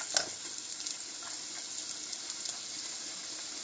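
Chopped onion sizzling in hot oil in a small pan, as it starts to fry. A few sharp clicks of the spatula against the pan in the first half-second and a soft knock near the end.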